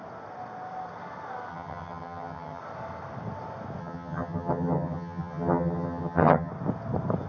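Handling noise on a body-worn camera: wind and steady street noise on the microphone, then from about halfway a run of knocks and rubs as clothing and hands brush the camera, ending in two sharp clicks near the end.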